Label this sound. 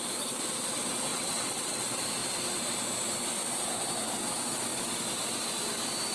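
quadcopter drone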